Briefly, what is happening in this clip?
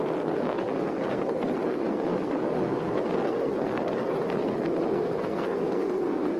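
Steady rushing wind and road noise on the microphone of a vehicle moving along the road. It keeps an even level throughout.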